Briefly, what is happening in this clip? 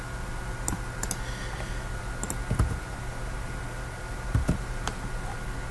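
A handful of scattered computer mouse and keyboard clicks, sharp and short, over a faint steady hum.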